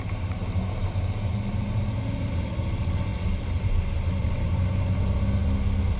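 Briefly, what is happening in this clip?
Air-cooled flat-four engine of a VW Type 2 bus running as the bus drives slowly, a steady low rumble.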